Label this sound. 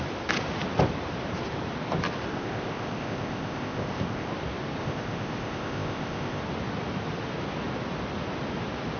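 river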